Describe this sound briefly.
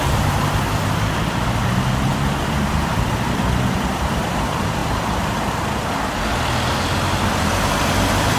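Road traffic at a level crossing: car engines idling and pulling away.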